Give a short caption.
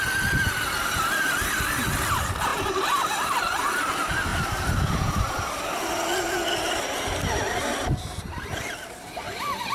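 Electric motors and gearboxes of radio-controlled scale crawler trucks whining, the pitch wavering up and down as the throttle is worked.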